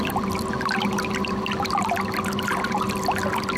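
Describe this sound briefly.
Water gurgling and splashing in the wake behind a moving boat, over a steady motor hum.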